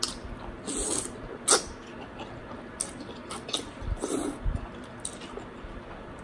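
Eating rice noodles in curry broth: short slurps as the noodles are sucked in, about a second in and again about four seconds in, with chewing and small wet mouth clicks.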